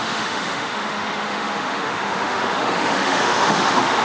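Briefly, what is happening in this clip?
Road traffic noise.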